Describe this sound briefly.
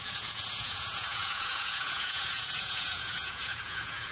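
Battery-powered plastic toy trains running on plastic track: small motors and gears whirring steadily, with the wheels rattling on the track joints.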